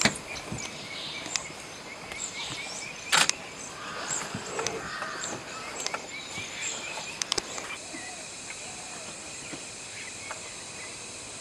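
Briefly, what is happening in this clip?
Meadow ambience of insects trilling steadily with scattered bird chirps, broken by a handful of sharp clicks and a few soft thuds.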